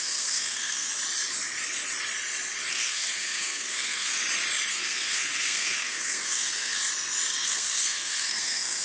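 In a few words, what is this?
gas torch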